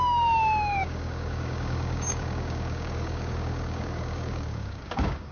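Land Rover Defender ambulance's siren winding down, one tone falling steadily in pitch and stopping about a second in, over the engine running until shortly before the end. Then two sharp knocks as the rear door is opened.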